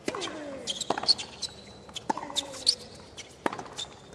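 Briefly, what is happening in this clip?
Tennis ball struck by rackets and bouncing on a hard court during a rally.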